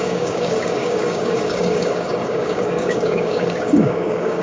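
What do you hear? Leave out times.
Water sloshing and running as chopped cabbage is handled in a stainless steel bowl of cold water.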